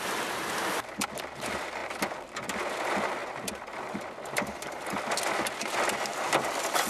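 Heavy storm rain and wind making a dense, loud hiss. About a second in it thins to a lighter hiss with scattered sharp taps, like drops or small debris striking.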